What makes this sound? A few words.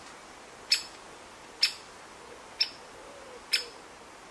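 woodpecker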